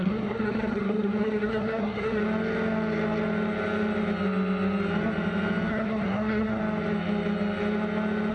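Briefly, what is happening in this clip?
DJI Phantom quadcopter's electric motors and propellers whining steadily, recorded by the GoPro mounted on the drone.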